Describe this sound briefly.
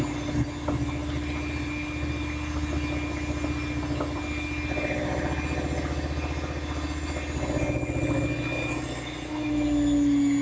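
Electric hand mixer running on high, a steady motor whine as its beaters whip cake batter in a glass bowl. The pitch sags a little a few times as the beaters drag through the batter.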